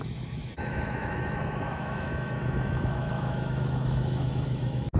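A steady low mechanical hum, broken by abrupt cuts about half a second in and near the end, after which loud wind buffeting on the microphone takes over.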